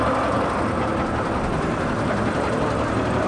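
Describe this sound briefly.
Old vintage car engine idling steadily, with faint crowd chatter behind it.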